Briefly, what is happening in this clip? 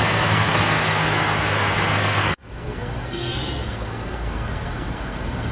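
Double-stack container freight train running past on steel rails: a steady rush of wheel-and-rail noise that eases as the train draws away.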